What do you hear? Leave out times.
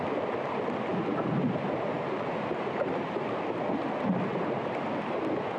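Underwater hydrophone recording of melting glacier ice: a dense, steady, grainy noise with no pauses.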